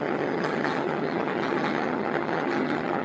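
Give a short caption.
BR Class 485/486 ex-London Underground electric train running on the track, its wheels clattering rhythmically over the rail joints.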